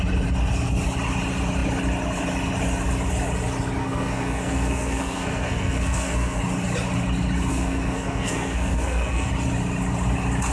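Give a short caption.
A wooden fishing boat's engine running steadily under way, a constant low drone, with water rushing along the hull.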